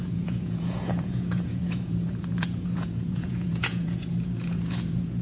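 Paper rustling with a few faint crackles as a picture book's page is turned and handled, over a steady low hum.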